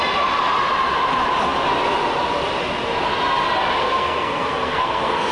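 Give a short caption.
Steady, echoing indoor pool race noise: spectators cheering and swimmers splashing through butterfly strokes, blended into one continuous wash of sound.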